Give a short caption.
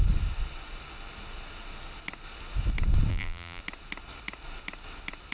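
Computer mouse clicking sharply about a dozen times, irregularly and in quick runs, while the clone stamp tool paints over text. Three dull low rumbles fall between the clicks, over a faint steady hiss.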